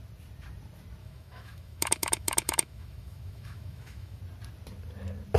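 About half a dozen quick, sharp clicks from the hard plastic lure and its hook hardware being handled, then near the end a single loud sniff of a runny nose.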